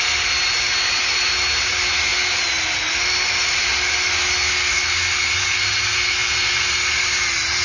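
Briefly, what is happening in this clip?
A handheld power tool running continuously while it cleans a cylinder head. Its steady whine sags in pitch several times as it is pressed into the work.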